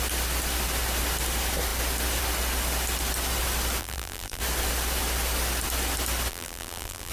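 Sparse, scattered computer mouse clicks over a steady low electrical hum and faint hiss.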